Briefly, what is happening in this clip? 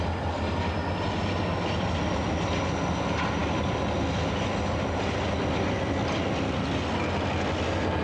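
Freight train of an EMD GP40 diesel locomotive.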